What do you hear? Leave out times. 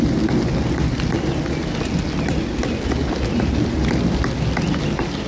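Pileated woodpecker pecking at tree bark.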